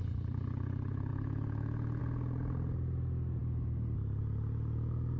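Kawasaki W800 parallel-twin engine running as the motorcycle is ridden along. The engine note climbs a little over the first two seconds, then holds steady.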